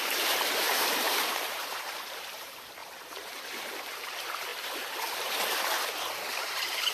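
Small sea waves washing against shoreline rocks, swelling and falling back twice.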